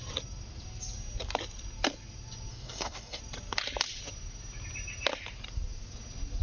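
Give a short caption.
Small hand trowel scooping and scraping soil and tipping it into a plastic cooking-oil bottle, making irregular scrapes and taps.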